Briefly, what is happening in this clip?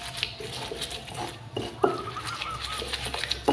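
Stone pestle grinding chili paste in a stone mortar (Indonesian cobek and ulekan): irregular knocks and scrapes of stone on stone as the paste is crushed and pushed around the bowl.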